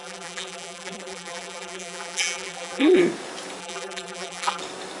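Eating sounds: a few sharp clicks and smacks as she eats and picks at boiled shrimp and corn, the loudest about two and a half seconds in, followed by a short hummed "mm".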